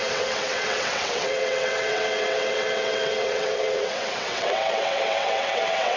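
O-gauge model steam locomotive's sound system blowing a chime steam whistle: a steady chord of several notes held about four seconds, then after a short break a higher, wavering chord. Under it, the steady rumble of model trains running on the track.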